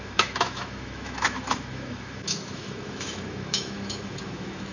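Stainless-steel spoons and forks clinking against each other as they are sorted into a plastic cutlery tray: a series of sharp metallic clinks at irregular intervals.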